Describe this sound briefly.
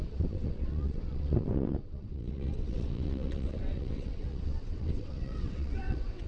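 Wind buffeting an action camera's microphone: a loud, uneven low rumble that swells and drops.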